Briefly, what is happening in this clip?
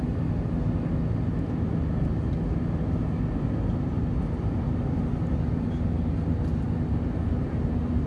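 Cabin noise inside an Airbus A320 climbing out after takeoff: the steady low rumble of its wing-mounted turbofan engines and rushing air, with a faint steady hum over it.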